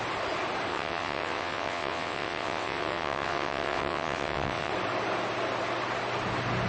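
High-pressure mist fans running: a steady rushing of moving air with a faint low hum underneath.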